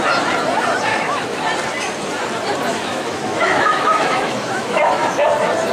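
Crowd chatter in a dog-show hall with dogs barking and yipping, the loudest barks coming about three and a half and five seconds in.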